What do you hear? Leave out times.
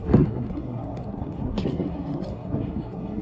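Wind noise on the microphone and water lapping against a kayak hull.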